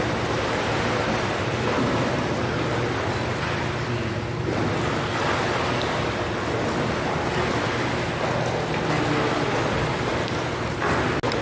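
Pool water splashing and churning as a swimmer does freestyle strokes, over a faint steady low hum.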